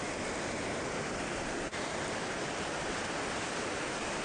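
Gulf surf washing up the beach in shallow water, a steady loud rush of waves, with one brief drop-out about two seconds in.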